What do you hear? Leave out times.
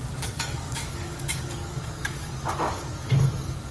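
Food sizzling on a teppanyaki steel griddle, with metal spatulas scraping and clacking on the plate now and then.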